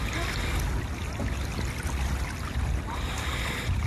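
Steady running and splashing water at a children's pool, under a low rumble.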